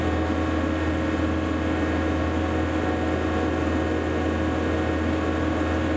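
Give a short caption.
John Deere 317 skid steer loader's diesel engine running steadily at high throttle, heard from the operator's seat.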